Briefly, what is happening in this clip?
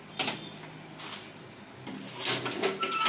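Handling noise on the opened copier.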